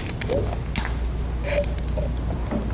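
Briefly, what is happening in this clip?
A dozen or so faint clicks and light taps from plastic lab bottles, a cap and a thin plastic pipet being handled on a bench top while ethanol is measured out.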